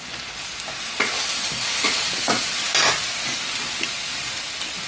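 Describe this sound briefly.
Mushroom masala frying in oil in a metal kadhai, sizzling steadily, while a flat spatula scrapes and knocks against the pan in several spells of stirring.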